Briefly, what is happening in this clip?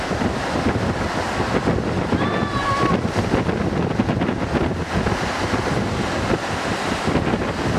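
Breaking surf, a steady rushing wash of waves, with wind buffeting the microphone.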